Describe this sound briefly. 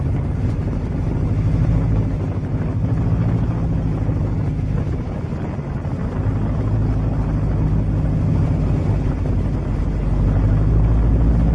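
A small propeller bush plane's piston engine and propeller, heard from inside the cabin: a steady drone whose note weakens and comes back a few times.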